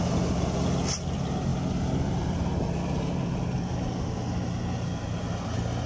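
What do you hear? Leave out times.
Kubota combine harvester's diesel engine running steadily under load as the tracked machine works its way through deep paddy mud.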